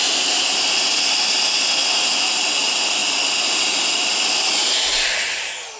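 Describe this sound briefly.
KACNON VC43 cordless handheld vacuum/air duster's small high-speed motor and fan running: a high whine that finishes climbing as it spins up, holds steady with a rush of air.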